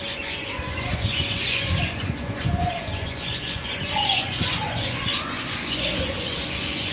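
Budgerigars and lovebirds chirping over the steady hum of a freshly started half-horsepower water pump driving a poultry misting fogger.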